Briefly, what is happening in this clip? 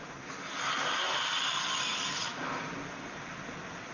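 Recording of a man's snoring played back faintly through a phone speaker.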